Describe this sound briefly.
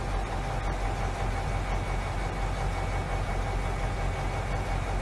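Heavy truck engine running at a steady pace: a constant low drone with a steady whine over it.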